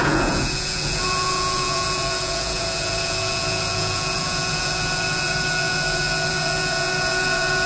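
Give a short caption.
CNC router spindle running while its cutter takes a light facing pass along an aluminum rail channel: a steady whine made of several held tones.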